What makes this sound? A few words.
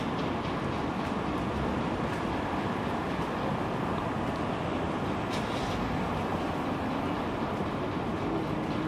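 road traffic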